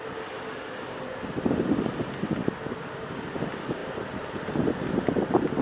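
Wind buffeting the microphone on an open ship's deck at sea, growing rougher and gustier about one and a half seconds in, over a faint steady hum.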